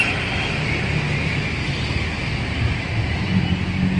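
Steady low rumble of street traffic and vehicle engines, with a faint click near the end.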